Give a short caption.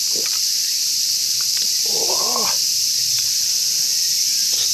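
Steady, high-pitched chorus of insects in the trees.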